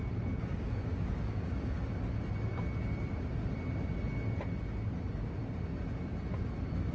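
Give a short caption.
Ship's engine-room machinery running: a loud, steady low rumble with a constant high whine over it.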